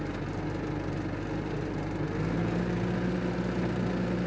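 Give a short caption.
Massey Ferguson 265 tractor's three-cylinder Perkins diesel engine running steadily while it works with a mounted sprayer.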